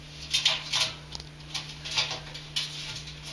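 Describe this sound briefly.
Pet ferrets scrambling and play-wrestling inside a front-loading washing machine's metal drum: irregular scuffling, claw scratches and light knocks against the drum, in clusters with short pauses between.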